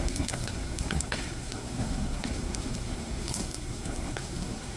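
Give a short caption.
Pile of shredded paper burning in an open fire, a steady low rumble of flame with irregular sharp pops and crackles, several of them loud snaps.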